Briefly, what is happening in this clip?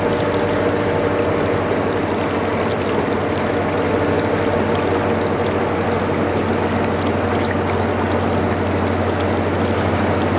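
Steady low mechanical hum under a continuous rushing noise.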